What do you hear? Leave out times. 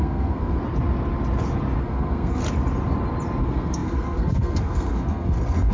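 A boat's motor running with a steady low rumble, with scattered knocks and clatters from the hull and fittings.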